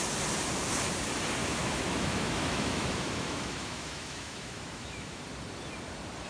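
Sea surf washing onto a sandy beach: a steady rush of waves that swells about two seconds in and then eases off.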